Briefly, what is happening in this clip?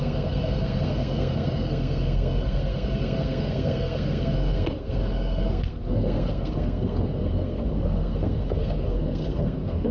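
Volvo Penta 5.0-litre V8 sterndrive engine idling steadily.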